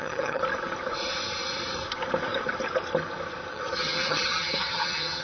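Scuba diver's regulator breathing underwater: a long hiss of breath that grows stronger for about a second and a half near the end, over a steady underwater noise with a few faint clicks.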